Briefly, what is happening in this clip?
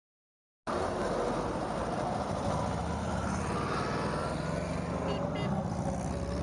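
Small rear-engined car's air-cooled V4, a ZAZ-965 Zaporozhets, running as the car drives off. The engine note rises several times as it accelerates through the gears.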